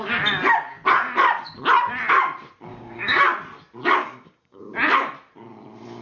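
Dachshund barking and growling: a rapid string of about eight barks, then a low, steady growl near the end.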